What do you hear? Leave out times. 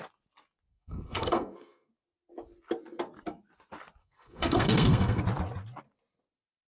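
Short knocks and clatters around the 1949 Case D tractor's four-cylinder engine.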